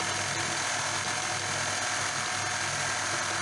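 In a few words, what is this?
stand mixer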